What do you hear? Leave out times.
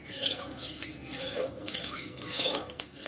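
A flat steel spatula scraping and clinking against a metal kadai as oil is spread around the pan.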